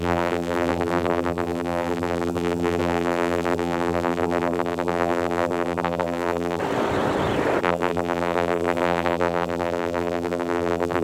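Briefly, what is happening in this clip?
Paramotor engine and propeller running steadily in flight, a constant drone with rushing air over the microphone.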